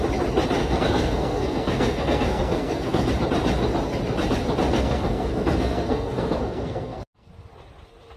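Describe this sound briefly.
Kintetsu electric trains passing at speed, wheels clacking over the rail joints.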